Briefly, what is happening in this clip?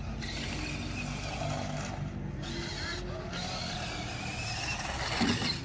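Small radio-control car driving on rough asphalt, its motor and tyres making a fairly steady running noise.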